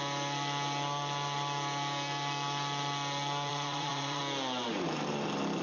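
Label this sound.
model airplane engine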